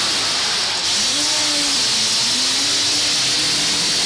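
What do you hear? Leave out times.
Several demolition-derby pickup truck engines revving, their pitch rising and falling as the trucks accelerate and back off, over a dense, loud wash of noise.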